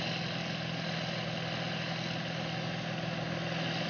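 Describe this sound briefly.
White 9700 combine harvester running steadily under load while harvesting soybeans: a constant low engine drone with a dense, even mechanical hiss over it.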